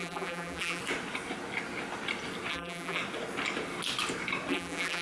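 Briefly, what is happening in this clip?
Close-miked chewing and mouth sounds from eating, with scattered sharp, irregular clicks.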